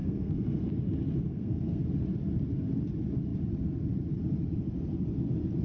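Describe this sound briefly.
Boeing 767-300ER's Pratt & Whitney turbofan engines at takeoff thrust, heard from inside the passenger cabin as a steady low rumble through liftoff and the initial climb.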